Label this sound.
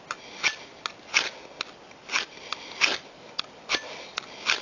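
flint and steel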